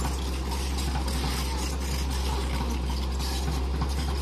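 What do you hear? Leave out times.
Diesel engine of a Tata Hitachi EX 210 LC tracked excavator running steadily with a constant low drone while digging, with scattered clinks and rattles from the machine's bucket and linkage.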